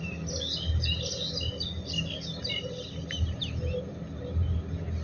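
Small birds chirping and twittering in quick high notes, thickest in the first half, over a faint, steady low drone from a distant tractor engine.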